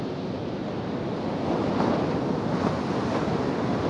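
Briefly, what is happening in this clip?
Sea surf breaking and washing up a sandy beach.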